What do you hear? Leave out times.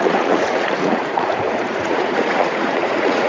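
Steady rush of flowing river water.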